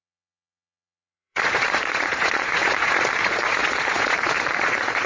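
Applause: many hands clapping, starting suddenly after about a second and a half of silence and going on steadily.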